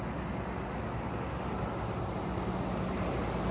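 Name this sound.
diesel engine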